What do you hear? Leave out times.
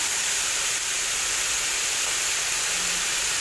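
Squash with onion, tomato and bell pepper sizzling in a stainless steel frying pan.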